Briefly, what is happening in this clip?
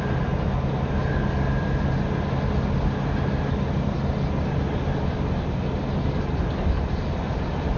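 Single-deck bus heard from inside the passenger saloon while under way: steady engine drone and road noise.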